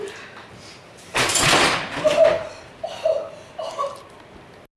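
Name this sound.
skateboard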